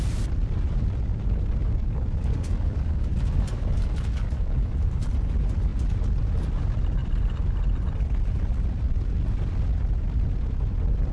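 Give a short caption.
Loud, overloaded low rumble of earthquake shaking, with scattered crackles and clicks throughout.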